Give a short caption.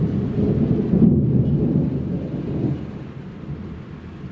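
Rolling thunder.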